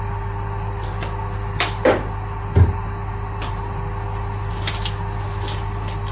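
Kitchen handling sounds over a steady electrical hum: two sharp clicks and a low knock between one and a half and three seconds in, then a few lighter ticks.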